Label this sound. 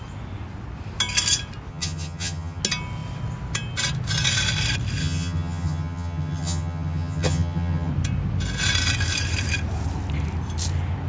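dirt scraping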